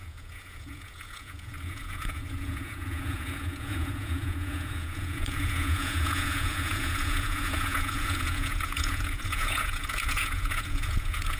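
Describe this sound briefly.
Mountain bike riding down a rocky, loose-stone trail: wind rumbling on the camera's microphone with the steady crunch and rattle of tyres over stones.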